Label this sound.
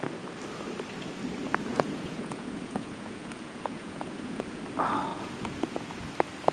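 thunderstorm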